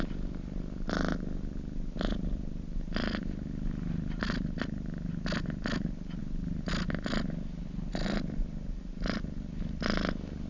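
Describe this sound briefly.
Domestic cat purring close up.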